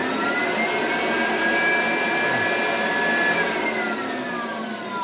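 McDonald Electric 250 upright vacuum cleaner's motor starting up, its whine rising in pitch as it gathers speed with a slow start rather than a bang, then running steadily. It is switched off about three seconds in and winds down, the pitch falling away.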